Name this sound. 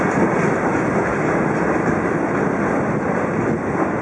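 train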